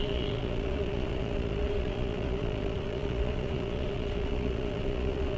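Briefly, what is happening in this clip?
Room tone with a steady faint hum, a single pitched tone.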